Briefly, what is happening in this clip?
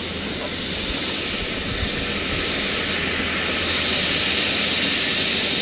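Radio-controlled Hawker Hunter model jet taxiing, its engine running with a steady rushing hiss and a thin high whine that drifts slowly up and down in pitch.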